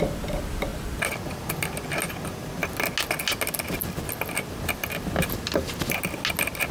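Scattered light metallic clicks and clinks of a wrench working on brass pneumatic push-in fittings as they are tightened into the ports of an air-cylinder power drawbar.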